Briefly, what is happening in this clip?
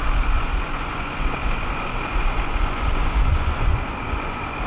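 Boat motor running steadily, with a constant high whine over the engine noise and wind rumbling on the microphone.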